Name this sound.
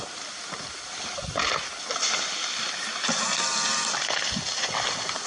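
gunshot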